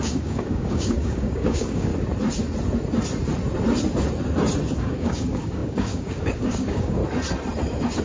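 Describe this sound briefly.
Heritage steam-hauled passenger train running steadily, heard from an open carriage window: a continuous low rumble of the train in motion with a regular run of sharp clicks as the wheels cross the rail joints.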